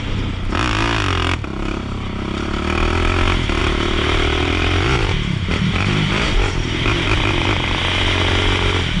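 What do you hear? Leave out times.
Sport quad (ATV) engine running hard on a dirt track, revving up and down, its pitch climbing and dropping again and again, heard close from on board.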